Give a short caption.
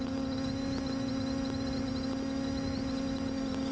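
Quadcopter drone's electric motors and propellers buzzing steadily.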